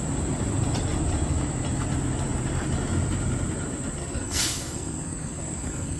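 Lorry engine running with a steady low rumble, and a short hiss of air about four and a half seconds in.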